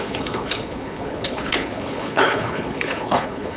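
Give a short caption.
A quiet classroom of students writing: scattered small clicks and taps, with faint rustling between them.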